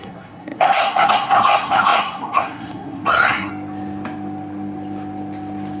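Rubber squeaky dog toy ball squeezed in quick succession, a run of about eight short squeaks over less than two seconds, then one more after a pause. A steady low hum underneath.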